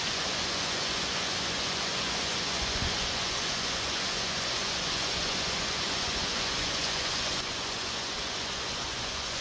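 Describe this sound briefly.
Steady rush of a small waterfall and fast mountain stream splashing over rocks.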